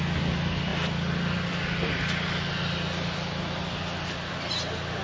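Steady low machine hum, holding the same pitch throughout, with a few faint knocks.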